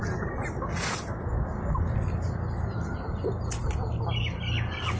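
Backyard chickens foraging on scattered grass: faint chirps and small pecking clicks, with a brief rustle about a second in, over a steady low rumble.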